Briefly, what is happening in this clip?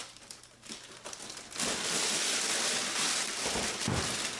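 Plastic packaging crinkling and rustling in stretches as a new deck and its plastic bag of accessories are handled out of their wrapping.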